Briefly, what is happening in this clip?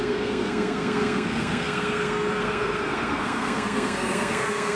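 Jet airliner's engines as it passes, a steady rush of noise with a droning tone that slowly shifts in pitch.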